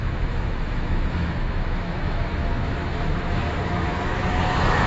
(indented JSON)
{
  "title": "Taoyuan, Taiwan - Traffic noise",
  "date": "2013-09-11 08:05:00",
  "description": "Hours of traffic noise, Sony PCM D50 + Soundman OKM II",
  "latitude": "24.99",
  "longitude": "121.32",
  "altitude": "97",
  "timezone": "Asia/Taipei"
}